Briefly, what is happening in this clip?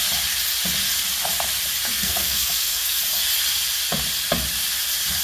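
Chopped tomatoes and chicken pieces sizzling in a pot as a wooden spoon stirs and scrapes through them.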